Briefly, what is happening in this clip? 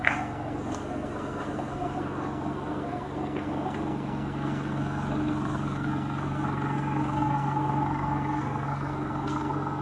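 A steady, low engine hum at an even pitch, like a motor idling.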